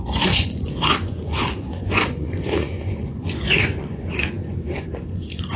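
A pita chip dipped in hummus being bitten and chewed: a run of irregular crisp crunches, loudest in the first second and again near four seconds in.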